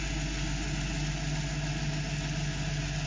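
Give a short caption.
Puffed snack food extruder line running: a steady machine hum with a low drone and a hiss.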